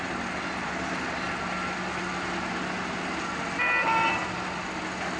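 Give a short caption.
Diesel engines of a Volvo wheeled excavator and a tipper truck running steadily on heavy earthmoving work.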